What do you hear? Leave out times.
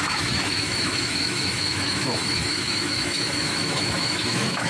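Night chorus of crickets and other insects: a steady, high, pulsing chirr, with a few faint clicks.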